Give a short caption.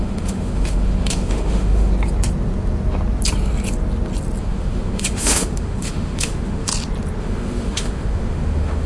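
A person biting and chewing pork spare ribs braised in coconut water, close to the microphone, with many short sharp mouth clicks scattered throughout.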